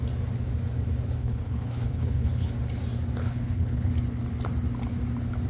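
A husky licking ice cream from a small cup, giving scattered soft wet clicks and ticks, over a steady low hum that is louder than the licking.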